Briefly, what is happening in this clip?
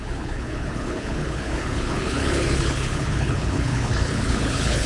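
Road traffic: a steady low engine rumble.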